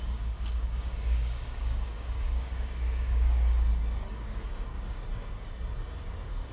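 Low steady rumble, swelling in the middle, with a few light clicks as small metal brackets are pressed into a phone's frame. A thin high whine comes in about halfway through.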